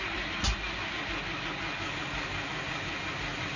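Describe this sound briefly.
J.G. Brill Model 55 railcar engine being cranked over in a start attempt, not yet running on its own, with a steady mechanical clatter and a few sharp knocks.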